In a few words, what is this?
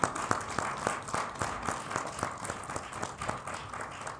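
applause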